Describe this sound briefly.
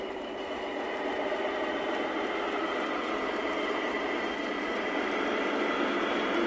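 Several G scale model diesel locomotives pulling a long train along the track, a steady mechanical running hum with several whining tones that grows louder as the train approaches.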